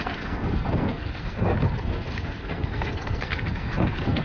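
Wind buffeting the microphone over the rattle of a mountain bike descending a rough trail, with tyres over dirt and loose rock and frequent short clicks and knocks from the bike.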